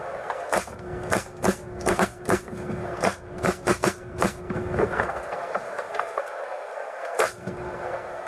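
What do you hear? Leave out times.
Pneumatic nail gun firing nails into a wooden frame: sharp shots in irregular runs, often two or three in quick succession.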